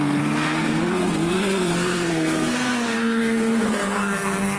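Bilcross race car engines running hard, their note wavering with throttle and dropping in pitch about three seconds in, over a steady hiss of tyres on the loose track surface.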